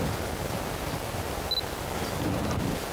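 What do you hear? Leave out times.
Camera shutter clicking faintly a few times as pictures are taken.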